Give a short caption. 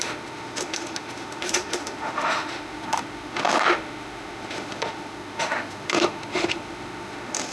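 Handling noise on a desk: small metal clinks, knocks and rattles as a freshly soldered PL259 connector on its coax and a soldering gun are picked up and moved.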